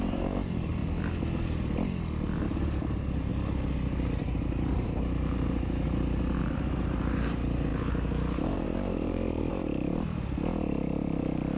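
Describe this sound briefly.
Off-road vehicle engine running loud under constantly changing throttle, with knocks and rattles over rough trail ground.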